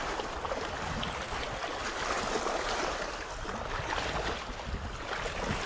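Wind buffeting the microphone in a steady low rumble, with choppy lake water washing against the rocky shore.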